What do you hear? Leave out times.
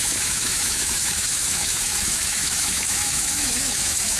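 Steady splashing hiss of water falling from a small artificial rock waterfall into a pond. Its flow is weak.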